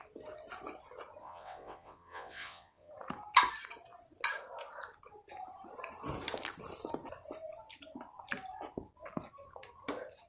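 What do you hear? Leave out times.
Close-miked mouth sounds of chewing rice, with wet smacks and small clicks, and the squish of fingers mixing rice on a plate.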